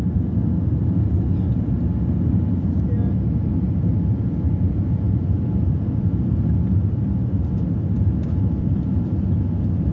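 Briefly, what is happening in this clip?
Jet airliner cabin noise while climbing after takeoff: a steady low rumble of the engines and rushing air, heard from inside the cabin at a window seat.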